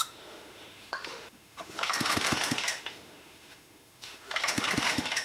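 Short hiss of an aerosol spritz of starting fluid, then two pulls on the recoil starter of an old Tecumseh engine, each about a second of rope whirr and clattering as the engine cranks over without firing. The owner suspects no spark from its points ignition.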